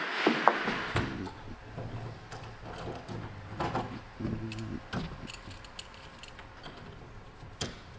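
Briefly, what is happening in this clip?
Clamps and a wooden batten handled on a fiberglass-and-foam bulkhead while it is adjusted plumb.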